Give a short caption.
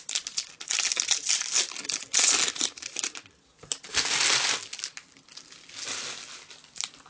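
Foil trading card pack wrappers crinkling in repeated bursts as the packs are handled and torn open.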